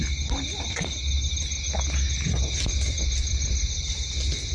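A night insect chorus of crickets gives a steady, high-pitched shrill. A few sharp clicks fall about half a second in, at one second, near three seconds and near the end.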